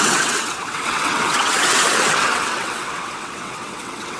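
Small lake waves washing onto a stony shore: a steady rushing that swells about two seconds in and then eases.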